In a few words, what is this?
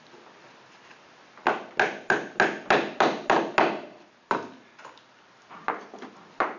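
hammer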